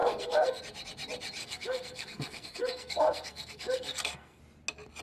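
Hand file scraping back and forth on a GY6 scooter's painted metal frame, stripping the paint down to bare metal for a ground connection. The filing pauses briefly near the end, then a few more strokes follow.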